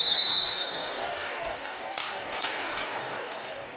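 An official's whistle sounds one steady, high note for about a second. A volleyball then bounces twice on a hardwood gym floor, two sharp smacks about half a second apart.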